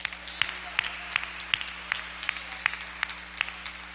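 Hands clapping in a steady beat, about three sharp claps a second, close to the microphone, stopping just before the end. Fainter clapping from others runs underneath.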